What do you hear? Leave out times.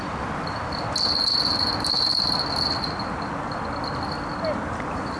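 Steady rain hiss at a riverbank.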